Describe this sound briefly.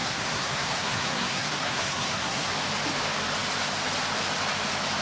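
Steady hiss of rushing or falling water, unchanging throughout, with a low steady hum underneath.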